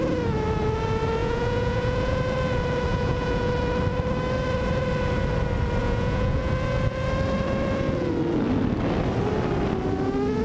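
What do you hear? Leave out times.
The four Cobra 2000 KV brushless motors and propellers of a ZMR 250 racing quadcopter whining in fast flight, heard from on board. The pitch holds mostly steady, with a few short dips and rises as the throttle changes.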